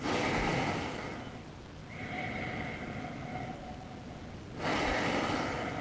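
A man sniffing whisky in a tulip nosing glass: two long nasal sniffs, the second about four and a half seconds after the first.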